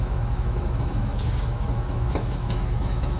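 A metal spatula scraping frozen ice cream off a steel cold plate as it rolls the sheet up, in short scraping strokes that are loudest about one and a half seconds in and again near the end, over a steady low hum.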